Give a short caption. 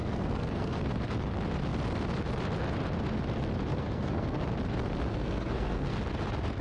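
Loud, steady roar of wind rushing over the camera microphone in skydiving freefall.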